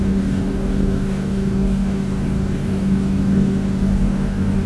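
A steady low mechanical hum, one low tone with fainter higher tones, holding level throughout with no clicks or knocks.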